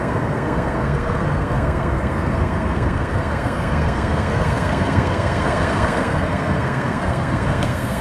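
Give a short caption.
1955 Ford Mainline's 235 cubic-inch inline six running as the car drives around.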